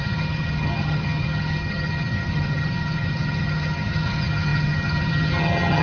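Union Pacific freight train's diesel locomotives, an EMD SD70M among them, rumbling as the train approaches the grade crossing, with the crossing bell ringing steadily. The train horn comes in near the end.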